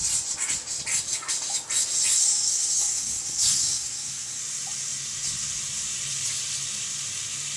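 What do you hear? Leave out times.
Bathroom sink faucet running with the hot tap open while the water heater refills.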